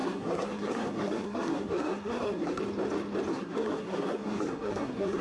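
Hesston 4590 small square baler running in the field, packing hay in a fast rhythmic rasping chatter over a steady drone from the tractor driving it.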